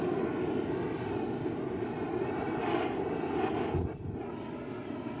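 Handheld propane torch burning with a steady rushing sound as it heats the end of polyethylene pipe to soften it for pushing onto barbed fittings. The sound dips briefly about four seconds in.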